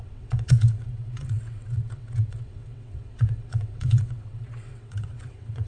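Typing on a computer keyboard: irregular keystrokes, about three a second, each a sharp click with a dull low thud.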